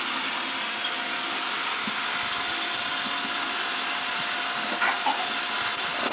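Electric hand mixer running steadily, whipping cream, with a faint constant motor whine.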